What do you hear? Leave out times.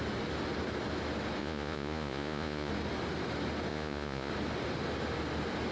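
Steady industrial drone of a car-body dip-coating line in a paint shop: even machinery and ventilation noise over a low hum, unchanging throughout.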